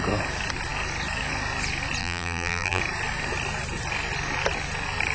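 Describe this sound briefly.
Steady background chorus of calling wildlife, an even drone with a few faint ticks.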